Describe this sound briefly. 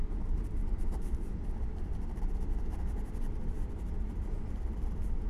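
Graphite pencil scratching on sketch-pad paper in short shading strokes, over a steady low rumble.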